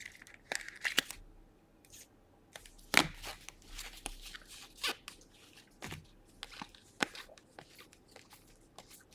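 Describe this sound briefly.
Trading card packs being torn open and their wrappers crinkled, with cards being shuffled and handled. The sound comes as scattered short rustles and clicks with brief quiet gaps.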